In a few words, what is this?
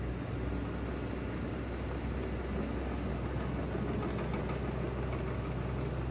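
excavator engine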